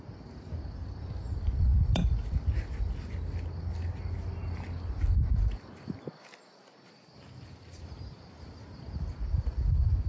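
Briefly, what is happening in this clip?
Insects chirping steadily in a high, even band, with stretches of low rumble underneath.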